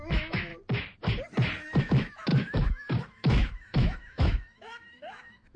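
Hands pounding repeatedly on a closed door, about two or three heavy blows a second, fading off near the end.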